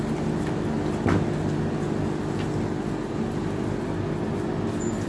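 Steady low mechanical hum, with one sharp knock about a second in.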